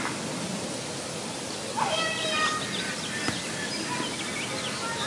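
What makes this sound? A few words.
bird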